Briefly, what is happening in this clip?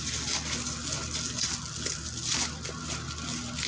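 Plastic and tissue-paper packaging crinkling and rustling in irregular bursts as it is peeled off a handbag's handles and pulled out from inside the bag.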